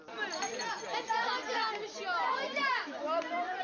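A group of children chattering and calling out over one another, many voices at once.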